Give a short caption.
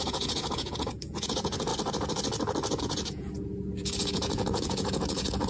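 Scratch-off lottery ticket being scratched, its coating rasped off in bursts of quick scraping strokes.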